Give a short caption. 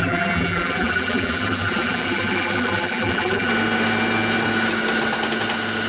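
Flatbed tow truck's PTO-driven hydraulic winch reeling in its cable to pull a car up the bed.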